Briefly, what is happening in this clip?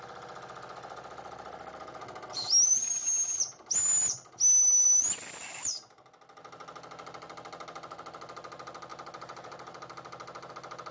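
Jensen Model 70 live-steam stationary engine running fast with a rapid, steady mechanical chuff, though not at full speed.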